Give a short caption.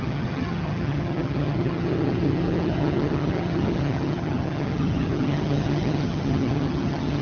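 Airbus A320-216 jet airliner with CFM56 turbofan engines flying over at altitude.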